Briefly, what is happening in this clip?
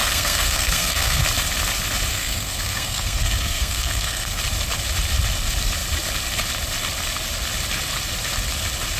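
Plaza floor fountain with many water jets splashing onto paving, a steady hiss of spray.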